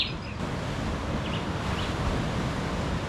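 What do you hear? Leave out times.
Small birds chirping in quick clusters of two or three short, high notes, over a steady rush of surf and wind.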